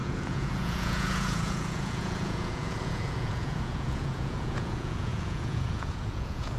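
Street traffic: a steady low engine rumble, with a vehicle passing about a second in.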